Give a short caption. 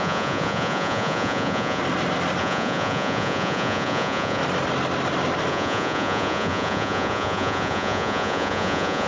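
New Holland TM120 tractor's diesel engine idling steadily.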